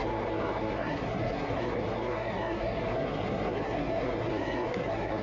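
Interior of a moving bus: a steady rumble of engine and road noise with a constant hum running through it.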